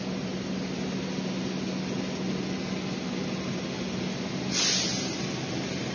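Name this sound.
train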